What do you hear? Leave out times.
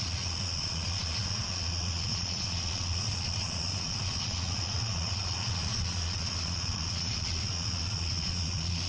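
Chorus of night insects such as crickets, an unbroken high-pitched trill with a low steady hum underneath.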